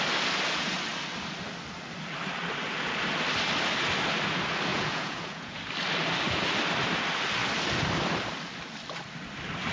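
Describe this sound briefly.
Sea waves breaking and washing onto a beach.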